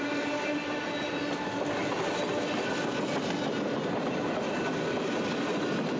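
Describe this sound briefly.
Freight cars of a long mixed freight train rolling past: a steady loud rumble and clatter of steel wheels on the rails.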